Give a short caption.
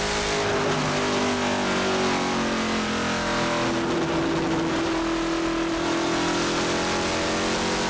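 1970 Boss 302 Trans Am Mustang's small-block V8 racing engine heard from inside the cockpit, its note climbing under acceleration and falling again as it lifts or shifts, several times over.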